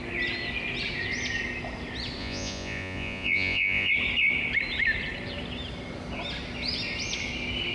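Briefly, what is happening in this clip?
Birds chirping and twittering.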